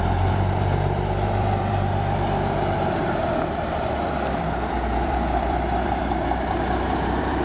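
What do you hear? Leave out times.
1966 Peterbilt 351 tractor's diesel engine running as the truck drives closer.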